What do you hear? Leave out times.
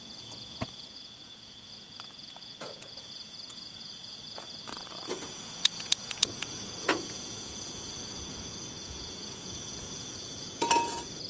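A fork or chopsticks beating egg in a small stainless-steel bowl.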